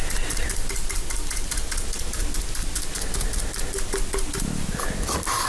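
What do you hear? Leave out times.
Foam brush dabbing Mod Podge onto a glitter-coated stainless steel tumbler.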